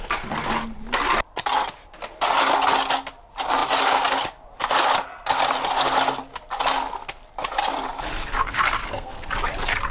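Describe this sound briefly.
Hand trowel scraping and spreading wet concrete in repeated rough strokes with short breaks between them.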